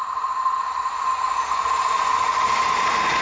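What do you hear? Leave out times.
Passenger train of Corail coaches approaching at speed and passing close by: a steady high-pitched tone grows louder as it nears.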